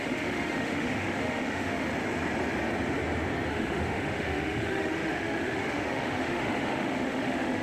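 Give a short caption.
Long freight train of tank wagons and powder-hopper wagons rolling past close by at speed: a steady, loud noise of steel wheels running on the rails.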